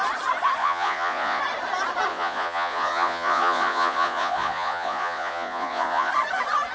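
Canned laughter: a crowd of many people laughing together at an even level.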